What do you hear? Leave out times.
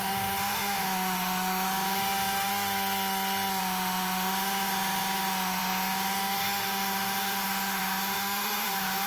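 Two-stroke chainsaw running at full throttle while cutting into the base of a large tree trunk.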